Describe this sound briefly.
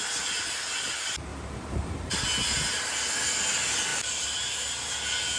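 A machine-shop lathe running with a truck's differential pinion shaft turning in its chuck.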